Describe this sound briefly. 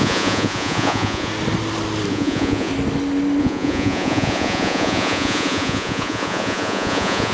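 Jet ski engine running over the sea.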